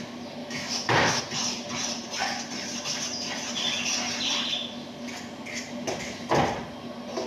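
A metal cooking pot on a gas stove clanking sharply twice, about five seconds apart, with a few lighter knocks, over a faint steady hum.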